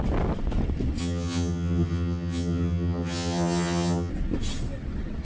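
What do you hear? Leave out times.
Loud, steady low rumble of a moving vehicle heard from on board.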